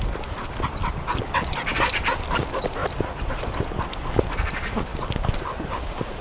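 Dogs panting and moving through grass, with footsteps and rustling on a grassy path; the rustling is thickest about one and a half to two and a half seconds in.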